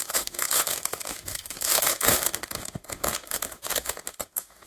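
Foil wrapper of a Topps Chrome baseball card pack crinkling and tearing as it is ripped open by hand, loudest about two seconds in, then fading to light rustling near the end.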